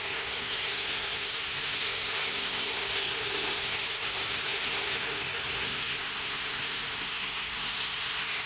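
Wagner electric HVLP paint sprayer running steadily, sounding like a vacuum cleaner, with a strong hiss of air and water mist from the spray-gun nozzle. A faint steady tone in it drops away about six and a half seconds in.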